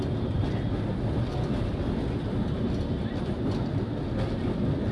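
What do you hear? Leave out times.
Burn Standard tram car running along street rails, heard from inside the car: a steady rumble of wheels and running gear with occasional faint clicks.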